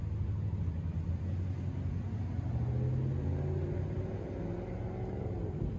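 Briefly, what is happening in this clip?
A car engine running steadily.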